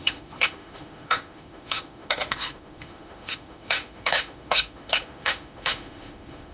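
Metal spoon clinking and scraping against a small metal pan while stirring a chunky brisket, peach and corn mixture. The clicks are short and irregular, roughly two a second.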